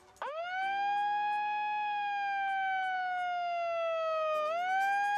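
Handheld megaphone's siren wailing: a tone that sweeps up sharply about half a second in, slowly sinks, then sweeps up again about four and a half seconds in and holds.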